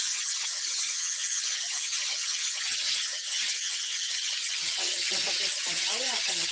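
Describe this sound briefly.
Spiced, vinegar-marinated liver pieces sizzling in a frying pan of very hot oil.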